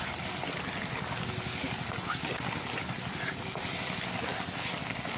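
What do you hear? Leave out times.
Frogs cooking in a wok over a wood fire.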